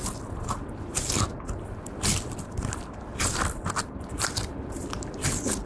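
Clear slime being stretched, folded and squeezed by hand to work in lipstick and pearl makeup. It gives irregular sticky pops and crackles, about one or two a second, as trapped air pockets burst.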